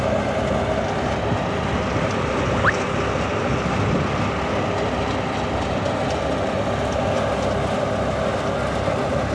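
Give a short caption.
Tractor-driven wheat thresher running steadily as sheaves are fed in: a dense, continuous machine drone of the threshing drum and belt drive.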